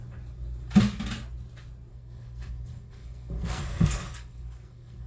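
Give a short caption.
Kitchen clatter of things being put down and moved.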